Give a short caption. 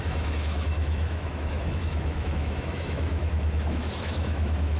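Freight train tank cars rolling steadily past at close range. The low rumble of the wheels runs throughout, with irregular clacks as the wheels cross rail joints.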